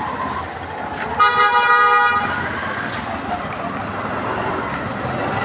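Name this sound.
vehicle horn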